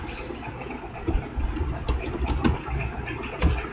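Typing on a computer keyboard: irregularly spaced keystroke clicks, a few bunched together about two seconds in.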